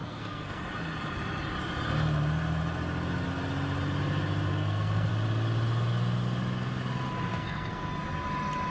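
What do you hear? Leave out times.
A 2006 Ram 3500's 5.9-litre Cummins turbodiesel running under load while being driven through a manual gearbox, heard from inside the cab, its pitch rising and falling with throttle and gear changes.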